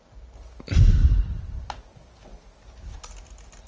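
Computer keyboard typing, a few scattered key clicks, as a web address is typed into a browser. A loud low burst of noise on the microphone comes about a second in.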